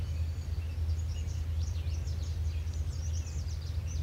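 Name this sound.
songbird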